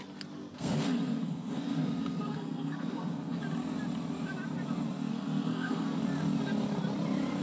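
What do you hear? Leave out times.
A few hammer knocks on packed clay and rubble in the forge hearth.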